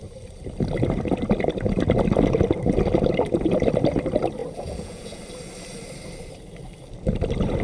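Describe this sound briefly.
A scuba diver breathing through a regulator underwater. Each breath is a short hiss from the demand valve.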